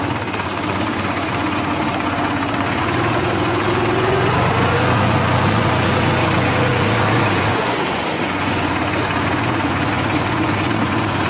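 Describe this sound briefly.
Massey Ferguson 5245 tractor's three-cylinder diesel engine running steadily while working through deep mud.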